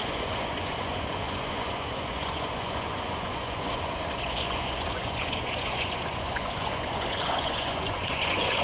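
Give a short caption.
Steady wash of river water lapping and gurgling against a kayak's plastic hull as it moves through light chop.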